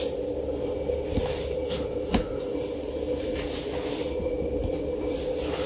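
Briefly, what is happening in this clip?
Scattered soft clicks and rustles of someone moving about with a handheld camera, over a steady low hum.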